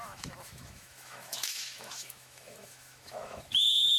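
A helper's training stick cracks once, sharply, about one and a half seconds in during German shepherd protection bite work. Near the end comes a loud, steady, high whistle lasting nearly a second.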